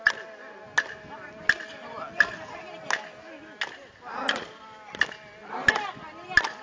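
Wooden clapsticks struck in a steady beat, about three strokes every two seconds, each stroke ringing briefly. Voices chant with it, holding one note in the first half and joining in several at once in the second half.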